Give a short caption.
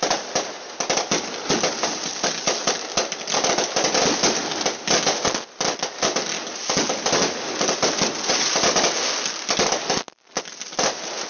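Aerial fireworks fired from the ground in quick succession.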